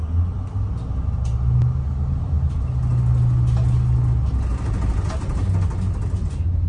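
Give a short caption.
Navistar VT365 V8 turbo-diesel of an IC CE200 school bus running under way on freshly replaced injectors, heard inside the bus cabin with road rumble.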